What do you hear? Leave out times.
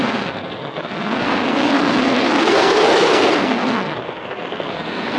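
Wind buffeting the microphone of a camera mounted on a moving motorcycle, over the motorcycle's engine note, which rises and falls with the throttle.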